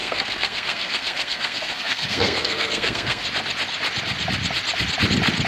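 Kolecer, a Sundanese bamboo wind propeller, spinning fast in the wind, each blade pass giving a rapid, even throbbing beat, the whirring drone that players call its thunder. A few lower rumbles come in about two seconds in and again near the end.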